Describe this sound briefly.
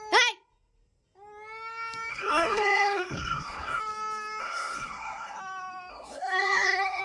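Domestic cats yowling in a face-off: long drawn-out wailing calls that waver in pitch.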